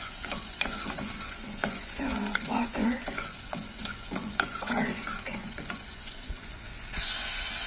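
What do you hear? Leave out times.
Chopped garlic sizzling in oil in a saucepan, stirred with a wooden spoon that scrapes and taps against the pan.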